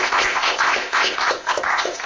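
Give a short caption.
A small audience applauding.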